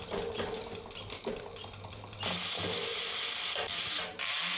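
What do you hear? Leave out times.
Bicycle drivetrain on a stand as the SRAM GX Eagle Transmission wireless rear derailleur shifts the chain across the cassette: a steady mechanical whirring of chain and cogs with small clicks.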